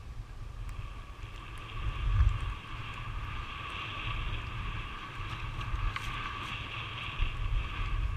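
Skis gliding over packed snow, a steady hiss that sets in about half a second in, with wind buffeting the camera's microphone as an uneven low rumble.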